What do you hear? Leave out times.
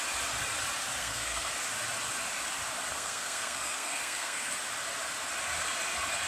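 Heavy downpour: a steady, dense hiss of rain falling hard, with faint low rumbles now and then.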